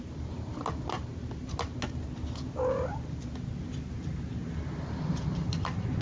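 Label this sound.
cat toy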